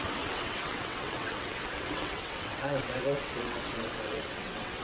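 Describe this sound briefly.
Steady rush of water splashing down an artificial rock waterfall into an exhibit pool, growing slowly quieter.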